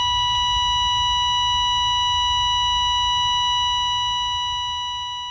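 Heart monitor flatline: one continuous steady beep with ringing overtones, fading toward the end. It is the sign that the heart has stopped.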